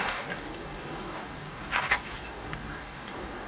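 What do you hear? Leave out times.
A steady rushing hiss, with scattered short calls from fowl.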